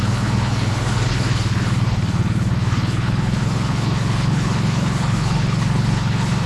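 Off-road vehicle engine running at low, steady revs, pulling the vehicle through a flooded mud hole on a trail.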